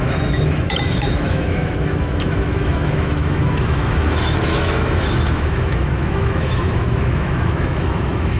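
Steady low rumble of street traffic, with two sharp clinks about a second in: eating utensils knocking against a ceramic soup bowl.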